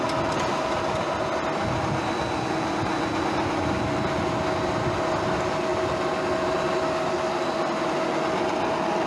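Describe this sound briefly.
Rocco R-50 radial drill press running steadily: its motor and gear head give an even mechanical hum with a few constant whining tones.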